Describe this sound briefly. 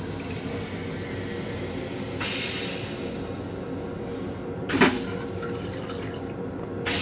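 Train restroom toilet flushing: water rushes through the stainless-steel bowl in surges.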